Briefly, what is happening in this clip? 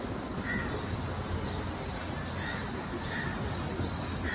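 Birds calling outdoors.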